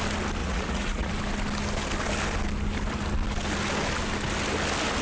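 Small sea waves washing and splashing against the rocks at the water's edge, swelling twice, over a steady rumble of wind on the microphone and a low steady hum underneath.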